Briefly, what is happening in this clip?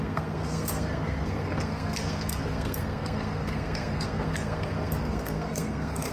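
A young macaque chewing a piece of soft yellow fruit: irregular small wet clicks and smacks over a faint steady hum.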